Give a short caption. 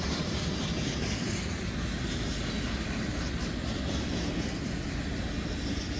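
Freight cars of a CSX train rolling past at close range: a steady rumble of steel wheels on the rails, with faint wheel squeal sliding up and down in pitch now and then.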